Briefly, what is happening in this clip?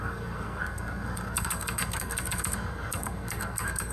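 Typing on a backlit computer keyboard.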